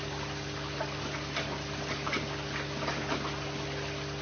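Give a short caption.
Koi pond water trickling and pouring steadily over a steady low hum.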